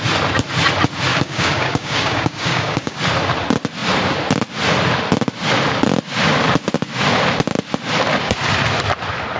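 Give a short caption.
Daytime aerial fireworks.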